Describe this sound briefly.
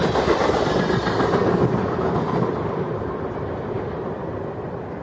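Freight train of tank cars rolling away on the rails.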